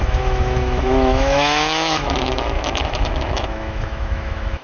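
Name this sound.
car exhaust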